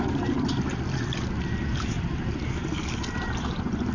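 Calm sea lapping at the shore, small waves trickling, over a steady low rumble.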